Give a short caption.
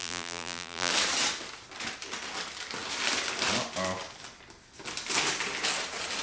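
Gift wrapping paper being torn off a present in several loud rips, with crinkling and rustling in between.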